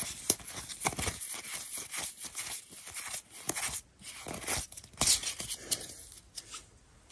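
Pokémon trading cards flipped through by hand, each card slid from the back of the stack to the front: a faint, irregular run of soft rustles and small clicks as card stock rubs and snaps against card stock.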